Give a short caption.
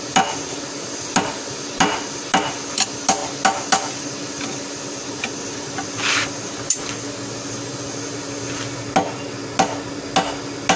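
Hand hammer striking a red-hot golok (machete) blade on a small steel anvil.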